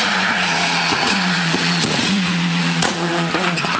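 Rally car engine running hard at high revs along the stage, its note holding nearly steady with several brief dips, and a couple of sharp cracks.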